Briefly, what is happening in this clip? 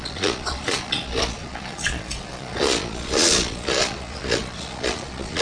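A person chewing and biting food close to the microphone, with irregular short, sharp crunches.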